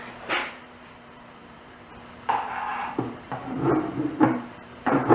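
A few light clicks, then plywood panels knocking, scraping and sliding against each other from about two and a half seconds in as a star-shaped plywood centre piece is handled and set down into a wooden table top.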